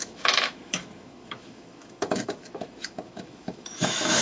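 Cordless drill starting up about four seconds in and running steadily. Before it come a scatter of light clicks and taps, with a short hiss about half a second in.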